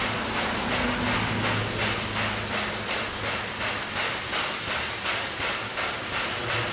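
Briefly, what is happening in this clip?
SY-class 2-8-2 steam locomotive working hard at the head of a freight train: a regular, even beat of exhaust chuffs over a steady hiss of steam.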